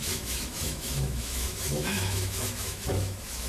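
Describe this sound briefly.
A cloth scrubbing a hard kitchen surface by hand in quick, even back-and-forth strokes.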